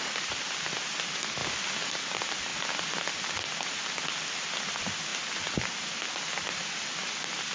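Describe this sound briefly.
Steady rushing of a mountain stream.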